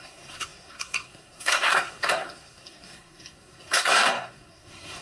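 Metal drawer fronts with chrome pull handles being handled and set down on a floor. A few light clicks come first, then two bouts of metallic clattering and rattling; the second, about four seconds in, is the loudest.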